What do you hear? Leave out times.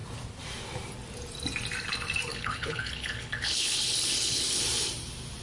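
AeroPress coffee maker pressed down onto a glass: coffee trickles through the paper filter with a faint hiss.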